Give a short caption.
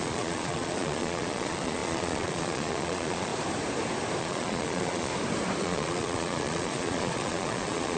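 Snowmelt-fed mountain creek rushing steadily.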